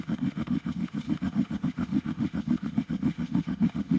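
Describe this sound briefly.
Bow-drill fire-making: a wooden spindle driven back and forth by a bow, grinding in the socket of a wooden hearth board in a fast, even rhythm of strokes.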